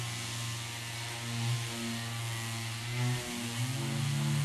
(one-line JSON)
{"title": "Kiekrz, at Kierskie lake, marina - boat sanding", "date": "2012-05-01 14:15:00", "description": "two man a kid sanding a small boat with electric grinders, the hull resonating, making wonderful, deep drones.", "latitude": "52.47", "longitude": "16.77", "altitude": "77", "timezone": "Europe/Warsaw"}